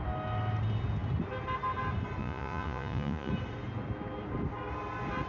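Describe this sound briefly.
Many car and truck horns honking at once at different pitches, held and overlapping, over a steady low rumble of traffic.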